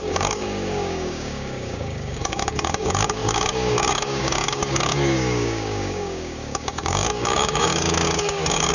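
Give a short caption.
Tuk tuk (auto-rickshaw) engine blipped again and again through its exhaust.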